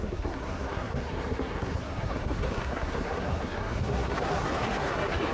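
Small sea waves washing in over shoreline rocks, a steady wash that swells louder about two-thirds of the way through.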